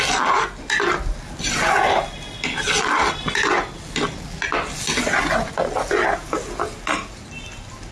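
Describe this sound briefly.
Steel spoon stirring and scraping onion-ginger-garlic paste frying in oil in a clay pot, in repeated strokes with sharp clinks against the pot and a light sizzle beneath.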